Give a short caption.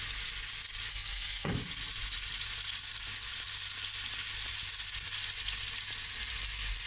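Sausages sizzling in their own fat on a metal baking tray in a hot toaster oven: a steady hiss.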